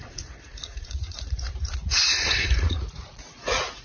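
A short puff of air, like a snort or sharp exhale close to the phone's microphone, about two seconds in, over a low rumble of handling or wind on the microphone.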